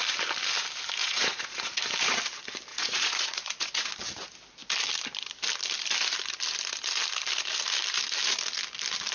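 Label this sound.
plastic bag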